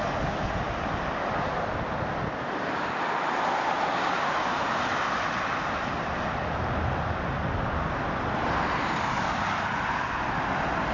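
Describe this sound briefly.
Steady rush of road traffic passing close by.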